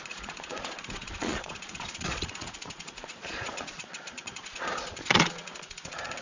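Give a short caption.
Mountain bike being walked over rocky ground: rapid clicking and rattling from the bike.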